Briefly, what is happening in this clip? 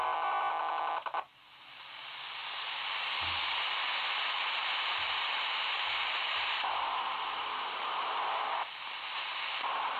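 Shortwave AM reception through a smartphone software-defined-radio app while tuning across the band.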